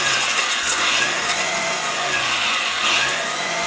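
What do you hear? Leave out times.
Food-processor blender crushing ice cubes on its smoothie/crushed-ice program.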